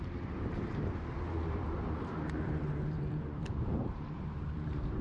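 A steady engine drone with wind noise on the microphone, and a few faint clicks.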